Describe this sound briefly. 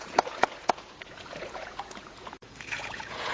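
Pond water splashing and slurping as fish feed at the surface, in irregular small splashes.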